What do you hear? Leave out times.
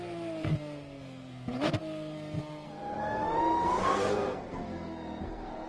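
Sports car engine idling steadily.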